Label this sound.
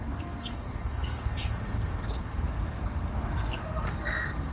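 bird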